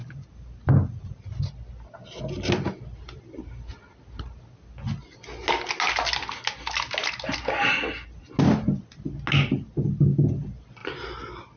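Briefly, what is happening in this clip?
Handling noises from the plastic parts and pads of a disc repair machine.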